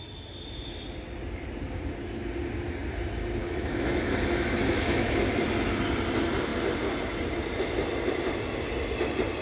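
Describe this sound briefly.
Indian Railways Howrah–Kalka Mail passenger train of ICF coaches running past at speed, its wheels on the rails.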